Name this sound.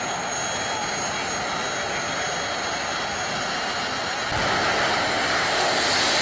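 jet engine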